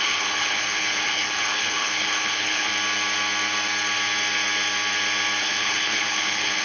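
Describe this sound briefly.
Sandblasting cabinet: a steady electric hum.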